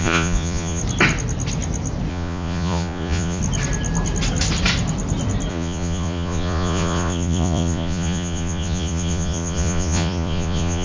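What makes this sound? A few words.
chirping animals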